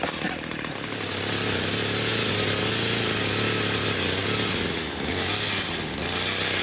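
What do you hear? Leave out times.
Chainsaw cutting into the base of a sycamore trunk during felling.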